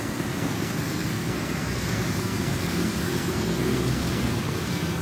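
Pouring rain on the roof, a steady rushing noise.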